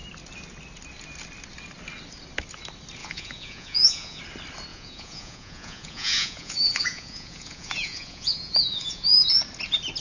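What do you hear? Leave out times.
Hands squishing and rubbing mint masala paste over a whole raw chicken on a banana leaf, with a few soft clicks and taps.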